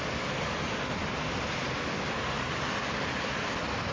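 Steady hiss of car tyres throwing spray on a rain-soaked highway, mixed with heavy rain.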